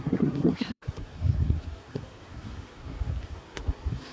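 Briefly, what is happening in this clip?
Wind buffeting the microphone in uneven low gusts, with a few faint clicks.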